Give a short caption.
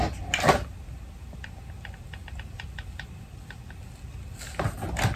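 Hands handling a hot glue gun and a wooden spoon.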